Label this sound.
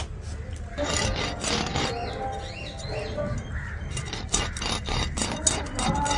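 fish scaling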